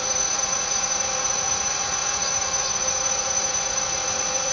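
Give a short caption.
Dremel rotary tool running at high speed with a small end-mill bit, milling slots in a hard PVC sheet: a steady high whine made of several constant tones, with cutting noise that rises and falls as the bit is fed through the plastic.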